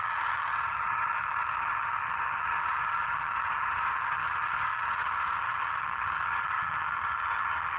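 Radio-controlled model tandem roller's small electric drive motor and gearbox running as it travels over gravel, a steady, even whine-like hiss.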